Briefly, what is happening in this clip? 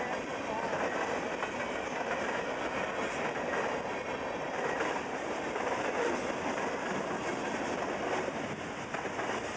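CN freight train's cars rolling steadily past, steel wheels running on the rails.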